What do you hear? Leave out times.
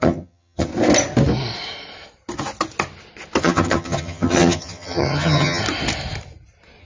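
Objects being rummaged through and moved about: scattered knocks, clatters and rustling.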